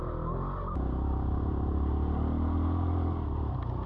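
Four-stroke single-cylinder dirt bike engines idling, then, after a cut about a second in, a Kawasaki KLX140 engine running under load as it climbs a rocky trail, its pitch slowly rising before it eases off near the end.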